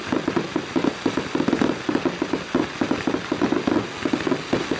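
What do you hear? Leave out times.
Fireworks going off.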